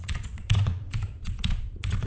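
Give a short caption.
Fast typing on a computer keyboard: a quick, irregular run of key clicks.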